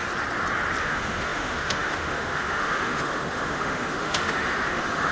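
Steady outdoor field ambience: an even hiss, with a few faint sharp ticks.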